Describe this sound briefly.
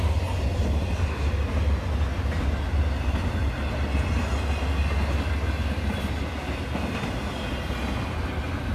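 CSX double-stack container freight train passing: the diesel locomotives go by.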